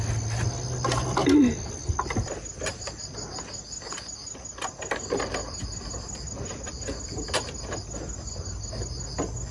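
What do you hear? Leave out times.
Insects chirring steadily in a high pitch, with a fine pulsing, and scattered knocks and clatter on top.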